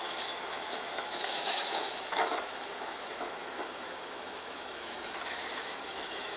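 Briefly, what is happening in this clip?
Caterpillar tracked log loader's diesel engine running steadily.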